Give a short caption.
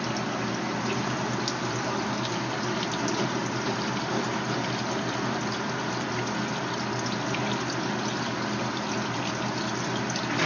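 Kitchen tap running steadily, spraying water onto a fish on a plastic cutting board in a sink. A few light clicks stand out now and then.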